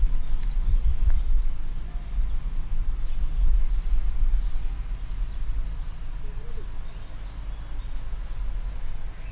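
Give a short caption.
Loud low rumble that rises and falls, with small birds giving many short, high chirps above it.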